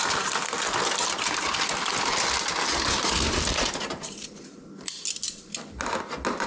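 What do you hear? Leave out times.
A knife sawing through long crusty loaves of bread on a wooden cutting board, in repeated back-and-forth strokes, with the crust crackling and the odd sharp knock.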